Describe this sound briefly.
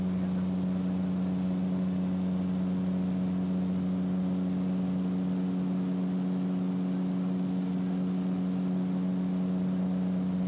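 Aircraft engines and propellers droning steadily, heard inside the cabin.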